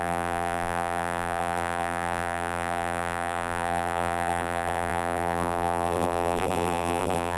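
Train running along a curved track toward the listener with continuous rail rumble and a thin steady tone through the first few seconds. The noise grows louder over the last two seconds as the train draws near, with a few faint clicks.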